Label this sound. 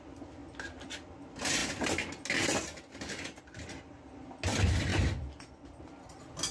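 dishes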